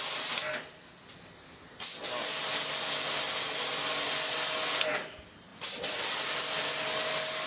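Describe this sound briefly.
Ballorex KS-7 2300 W electric pressure washer spraying a high-pressure water jet onto a concrete floor.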